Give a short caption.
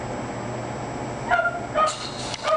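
A cocker spaniel barking.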